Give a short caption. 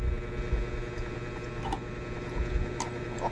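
A steady mechanical hum runs throughout.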